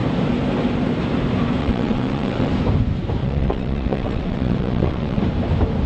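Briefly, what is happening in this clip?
Ex-Santa Fe EMD GP7 diesel locomotive running as the excursion train rolls along, a steady engine hum under rail and wheel noise with the clickety-clack of wheels over rail joints.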